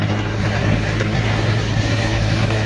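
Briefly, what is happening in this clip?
Old Jeep's engine running steadily on the move, a constant low drone heard from on board, with road and wind noise.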